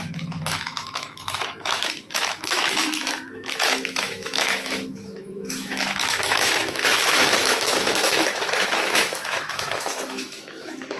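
Lay's potato chips being crunched and handled on a plate, a run of irregular crisp crackles and crunches.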